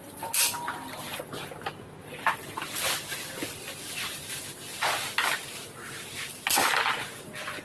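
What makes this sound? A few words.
scissors and tongs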